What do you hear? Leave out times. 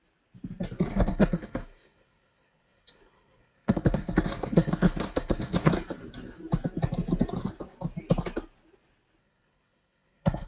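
Typing on a computer keyboard in fast runs of keystrokes. It comes in three spells.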